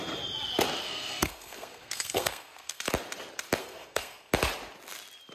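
A 25-shot consumer fireworks cake with one-inch tubes firing: a string of sharp bangs from the shots launching and bursting, about two a second. A short falling whistle sounds near the start and again near the end.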